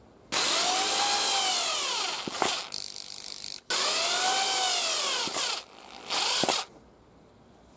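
Cordless drill-driver driving two screws into a wooden board: two runs of about two seconds each, the motor's whine rising and then falling in pitch, then a short final burst of the motor.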